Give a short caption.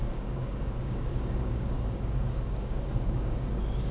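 Car driving along a road: a steady low rumble of engine and tyre noise that holds even throughout.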